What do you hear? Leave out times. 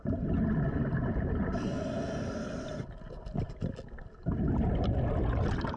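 A scuba diver breathing through an Atomic regulator: a short hiss on each inhalation.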